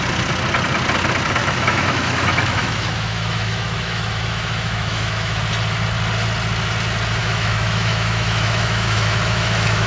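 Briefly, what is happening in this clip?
John Deere 5100R tractor's four-cylinder diesel engine running steadily under load as it pulls a seed drill through the field.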